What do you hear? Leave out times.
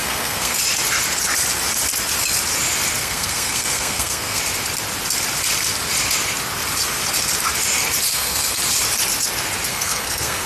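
Paws of a husky and a pit bull pattering and rustling over grass and dry fallen leaves as they play-chase, a faint run of light crackles and ticks.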